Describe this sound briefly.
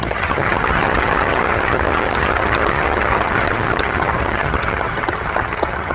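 Audience applauding.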